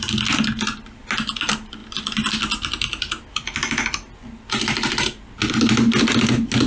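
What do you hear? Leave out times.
Typing on a Cooler Master MasterKeys Pro S RGB mechanical keyboard whose switches are still unlubricated, three years old.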